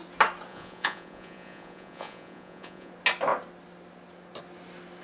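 Cutlery clinking against plates and dishes, about six separate clinks, the loudest about three seconds in.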